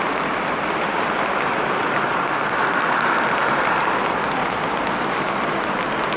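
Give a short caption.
Rain falling on a city street: a steady, even patter with faint scattered drop clicks.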